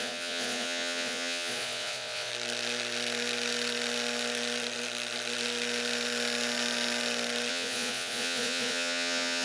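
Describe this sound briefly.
Wahl Designer hair clipper buzzing steadily while pressed against the bottom of a plastic container, shaking fishing-reel bearings soaking in degreaser so they come clean faster.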